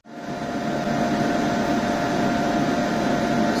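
Cooling fans of an EG4 inverter/charger running at a steady level, an even whirring with a faint constant tone in it, starting a moment in.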